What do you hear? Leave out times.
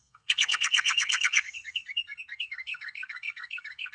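Yellow-vented bulbul singing.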